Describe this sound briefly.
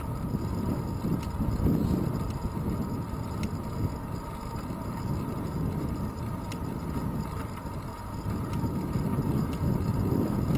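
Wind buffeting the microphone of a handlebar-mounted GoPro Hero 2 on a moving bicycle, mixed with tyre and road noise.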